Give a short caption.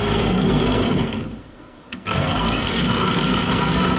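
Old lathe running under power as the carriage traverses along a brass helical gear blank.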